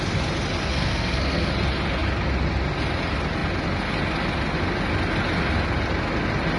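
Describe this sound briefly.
Jet airliner engines running as an aircraft taxis, a loud steady noise with heavy low rumble and buffeting.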